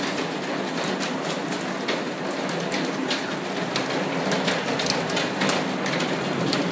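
Steady rain falling on a wet wooden deck and garden: a constant hiss with frequent sharp taps of single drops landing close by.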